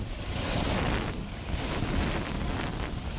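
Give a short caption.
Wind rushing over the microphone and a snowboard hissing and scraping over packed snow during a downhill run.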